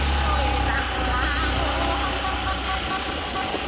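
Low rumble of a moving vehicle on a city street, strongest for the first three seconds and then easing, with faint voices and a brief hiss about one and a half seconds in.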